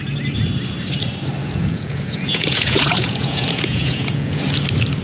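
Swamp water splashing and sloshing as a hooked northern snakehead is clamped with a fish lip gripper and pulled up out of the water, with a cluster of sharp splashes about two and a half seconds in.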